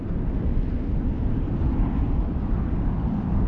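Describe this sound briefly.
Wind rushing on the microphone of a moving bicycle, mixed with steady traffic noise from the highway beside the path.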